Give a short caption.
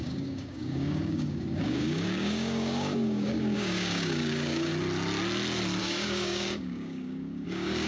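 Off-road rally vehicles, a side-by-side buggy and 4x4 pickups, driven hard on a dirt track. Their engines rev up and down over and over as they accelerate and shift, one vehicle after another.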